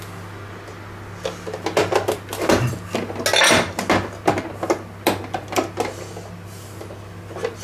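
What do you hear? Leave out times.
Kitchen utensils clicking and clattering on a countertop: a few single clicks.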